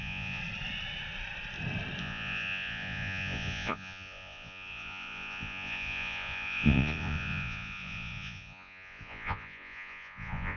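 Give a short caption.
Underwater water rush on an action camera as a diver swims up, with a few dull thumps and knocks of movement against the housing.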